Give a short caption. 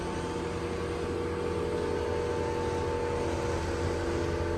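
Dyson 360 Vis Nav robot vacuum running steadily, first in quick mode.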